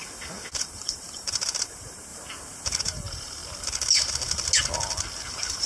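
Birds calling: a few short, sharp, high calls that each drop quickly in pitch, the loudest in the second half, over a low rumble.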